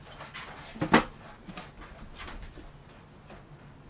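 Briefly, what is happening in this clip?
Sony projector's plastic housing being pried and handled during a teardown.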